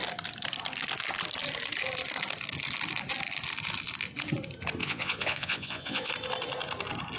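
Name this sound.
plastic packet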